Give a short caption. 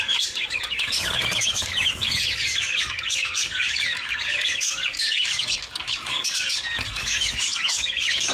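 A flock of budgerigars chattering continuously, a dense mix of many overlapping high chirps and calls.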